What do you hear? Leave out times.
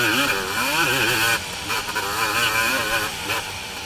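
A 450-class racing quad's single-cylinder four-stroke engine, heard from a camera mounted on the quad, revving up and falling off over and over as the throttle is worked.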